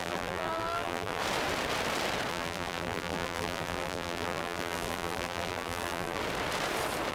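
Steady, loud rush of strong wind across the microphone aboard a small sailboat heeled under sail, mixed with water rushing past the hull.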